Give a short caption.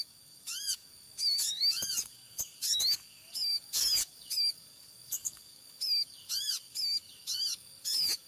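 Sunbird calls from a bird-lure (pikat) recording, brown-throated sunbird ('kolibri kelapa') mixed with sogon sunbird: high-pitched arched chirps given in fast bursts, repeated over and over.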